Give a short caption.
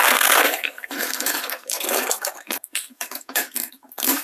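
Unboxing packaging being handled.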